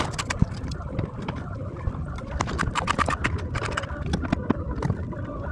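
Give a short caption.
Masonry work with clay blocks and mortar: scattered knocks and scrapes of blocks and trowel.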